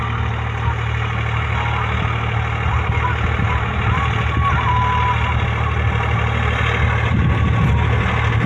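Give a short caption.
Tractor engine running steadily as it pulls a disc harrow through harvested field soil. It grows louder as it comes up and passes close by.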